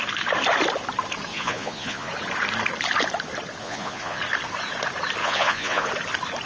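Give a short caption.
Shallow muddy water sloshing and splashing irregularly as hands grope through it and legs wade, with no steady rhythm.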